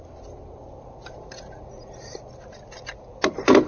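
Hard 3D-printed plastic parts being handled, with a few faint clicks, then two sharp clacks close together near the end as parts knock against the wooden table.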